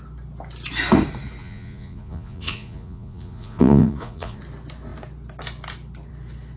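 A rhinestone-studded drinking tumbler set down on a tabletop with a solid knock about three and a half seconds in, the loudest sound here. Another sharp knock comes about half a second in, with small clicks and mouth sounds scattered between.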